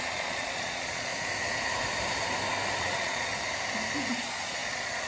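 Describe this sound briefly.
Small handheld hair dryer blowing steadily, a continuous whooshing hiss with a faint hum.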